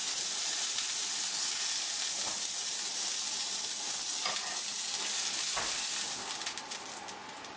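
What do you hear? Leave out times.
Gambas frying in olive oil in a frying pan.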